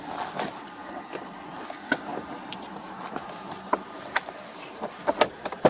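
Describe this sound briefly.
Clicks, rustles and clunks of objects being handled and moved around inside a car cabin during a search.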